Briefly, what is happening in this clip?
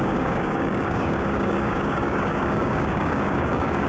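Cruiser motorcycle engine accelerating through the gears.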